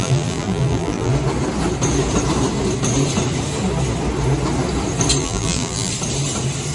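Kintetsu 9820-series electric train running past along the station platform: a steady, loud rumble of the cars on the rails.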